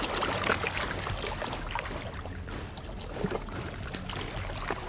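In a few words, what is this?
lake waves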